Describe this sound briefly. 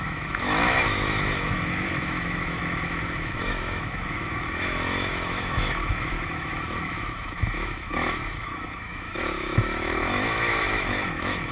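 Dirt bike engine running and revving up and down as the bike rides a rough singletrack trail, with occasional sharp knocks and clatter from the bike going over bumps.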